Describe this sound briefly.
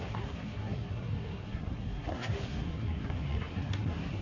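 Wind buffeting the microphone over small waves lapping on a stony shore, a steady rumble, with a few brief sharp noises.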